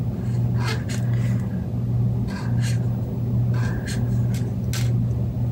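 Tombow brush pen strokes scratching faintly on smooth paper during hand lettering, a series of short strokes with brief pauses between them, over a steady low electrical hum.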